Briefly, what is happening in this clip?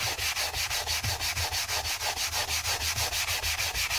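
Stiff nylon scrub brush scrubbing the soapy plastic case parts of an IBM Model M keyboard: a continuous, rapid, scratchy rubbing of bristles on wet plastic.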